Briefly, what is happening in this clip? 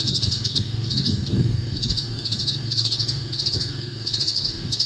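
Sparrow chirping, a lure recording of Eurasian tree sparrow calls played through a bird-trapping loudspeaker, coming in short repeated bursts of rapid high chirps, over a steady high-pitched tone.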